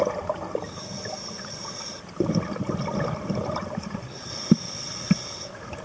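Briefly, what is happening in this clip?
A scuba diver breathing underwater through a regulator.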